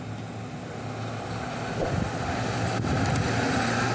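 Motorcycle riding along a road: a steady low engine hum under constant wind and road noise, with a brief knock about two seconds in.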